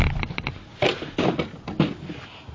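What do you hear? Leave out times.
Metal stage-frame pipes clanking and scraping as the stage is dismantled and the parts are laid on the ground: a string of irregular sharp metallic knocks.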